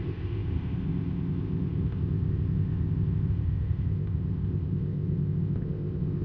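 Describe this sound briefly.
Sport motorcycle engine pulling under acceleration.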